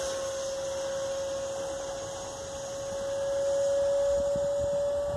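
Electric ducted fan of a foam-board Viggen RC jet (E-flite Viper 70 mm fan on 6S) whining steadily in flight, one tone creeping slowly up in pitch. It dips a little about halfway and swells again.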